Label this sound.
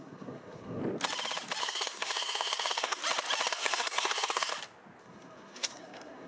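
airsoft gun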